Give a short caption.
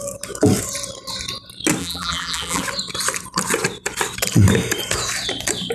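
Plastic jar of egg food being handled and its screw lid put back on: scattered plastic clicks and rustles.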